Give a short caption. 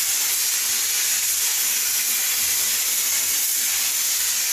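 Kärcher steam cleaner jetting steam from its nozzle, a loud steady hiss, aimed at limescale-crusted shower tile grout.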